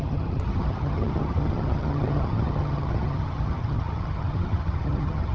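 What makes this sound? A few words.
wind noise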